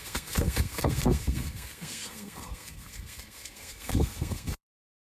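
A green-winged macaw flapping and scuffling on a floor mat, with a run of heavy thumps and wing beats about half a second to one and a half seconds in and a second cluster near four seconds; the sound cuts off suddenly near the end.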